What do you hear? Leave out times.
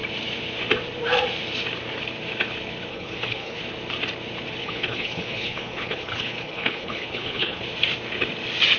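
A dog barking in a kennel.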